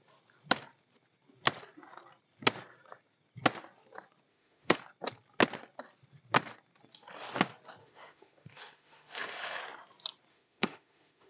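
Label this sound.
machete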